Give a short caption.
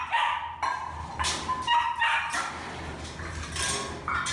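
Dogs barking and yipping in short, sharp bursts, over and over.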